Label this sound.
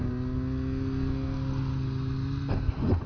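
snowmobile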